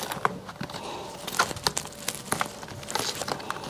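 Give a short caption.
Handling noise as flexible sealing tape is pressed and kneaded around a corrugated plastic cable conduit on a foil-faced vapour barrier: scattered sharp clicks and crackles of plastic and film over soft rustling, coming irregularly throughout.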